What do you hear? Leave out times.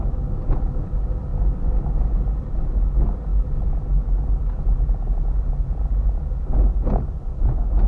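Car driving slowly on a rough road, heard from inside the cabin: a steady low engine and tyre rumble.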